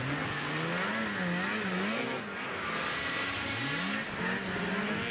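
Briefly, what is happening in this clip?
Racing snowmobile engines revving hard, their pitch rising and falling over a snow crest.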